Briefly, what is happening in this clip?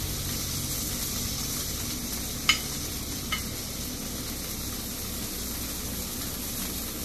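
Tofu and vegetable kabobs sizzling steadily on an electric indoor grill.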